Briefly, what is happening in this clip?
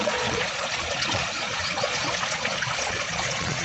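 Water trickling and running steadily in a small irrigation ditch.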